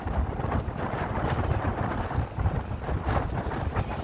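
Strong wind buffeting the microphone in uneven gusts.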